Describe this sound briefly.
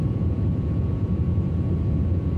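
Airbus A320-232's IAE V2500 turbofan engines and rushing airflow heard inside the passenger cabin during the climb: a loud, even low rumble with a steady hum running through it.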